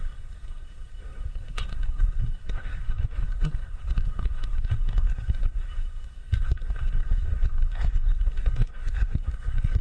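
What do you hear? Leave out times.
Mountain bike descending a rough, rocky downhill trail: a steady low rumble of wind buffeting the helmet-mounted camera's microphone, with constant rattling clicks and knocks from the bike and tyres over rocks and roots.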